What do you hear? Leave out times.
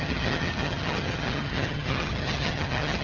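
Freight cars of a long mixed freight train rolling past close by, tank cars giving way to covered hoppers: a steady rumble of wheels on rail that holds level throughout.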